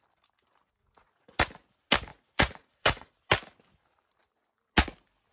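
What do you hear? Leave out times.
Tanfoglio semi-automatic pistol firing rapid shots: about fifteen in all.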